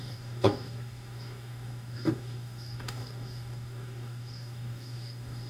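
A cricket chirping faintly in short high chirps that repeat irregularly, over a steady low hum. A few sharp clicks stand out in the first couple of seconds.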